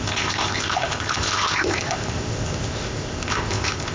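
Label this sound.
water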